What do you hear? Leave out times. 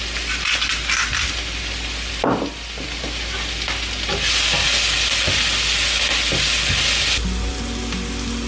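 Diced red onions sizzling gently in oil in a nonstick frying pan, with scattered sharp clicks and pops.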